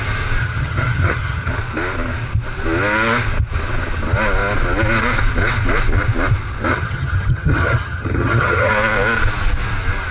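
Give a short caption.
KTM 250 XC two-stroke dirt bike engine revving hard under racing, its pitch climbing and dropping over and over as the rider accelerates, shifts and backs off, with scattered knocks.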